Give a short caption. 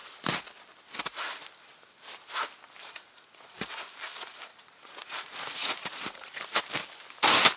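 Footsteps crunching through crusted snow, with dry twigs and branches cracking underfoot, at an unhurried walking pace.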